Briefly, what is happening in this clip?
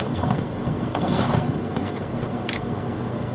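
Small clear acrylic parts clicking and tapping against each other as they are fitted together by hand: a scattering of light clicks.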